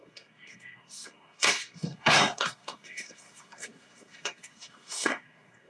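A trading-card pack being opened and the cards slid out by hand: a few short rustles and scrapes of packaging and cards, the loudest about two seconds in, with faint ticks of handling between them.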